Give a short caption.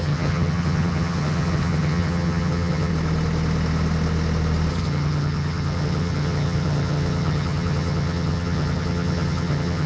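A boat's engine running steadily with a low hum, heard from on board over wind and water noise.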